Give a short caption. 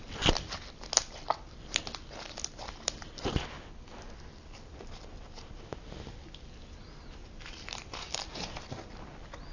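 Clear, bubbly slime being stretched, folded and squeezed by hand.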